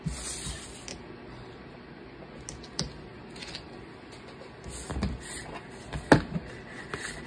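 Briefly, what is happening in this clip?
Craft knife blade scratching and picking at cut vinyl letters on a cutting mat, in short scratchy bursts.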